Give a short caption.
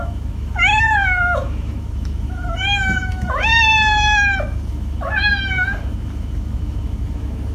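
A kitten meowing repeatedly.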